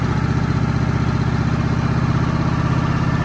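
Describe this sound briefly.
Wood-Mizer LX150 sawmill's engine running steadily, driving the band blade through a red pine log, its pitch sagging slightly and recovering a few times.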